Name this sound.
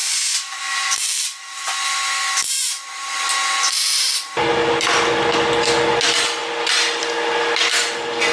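welding and metal clanks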